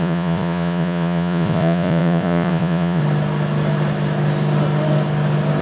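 Hoover front-loading washing machine running mid-wash with a steady low hum.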